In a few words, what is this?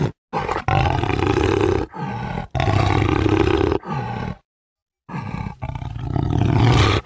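jaguar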